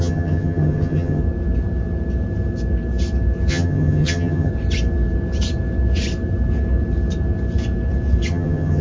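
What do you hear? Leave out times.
Short, soft scratchy rustles, coming in quick succession, as hands work through long braided hair and brush the salon cape, over a steady background hum.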